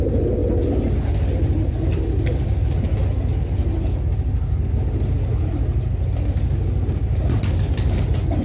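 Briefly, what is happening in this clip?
A flock of domestic pigeons cooing together in a continuous low murmur.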